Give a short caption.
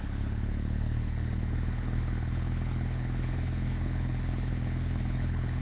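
Kawasaki W800's air-cooled parallel-twin engine running at low speed, its pitch rising and falling as it is revved and pulls away a couple of times, heard from the rider's position.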